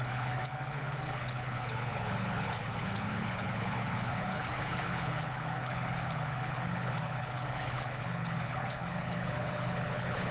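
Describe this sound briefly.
Diesel engines of a large mining excavator and haul truck running steadily.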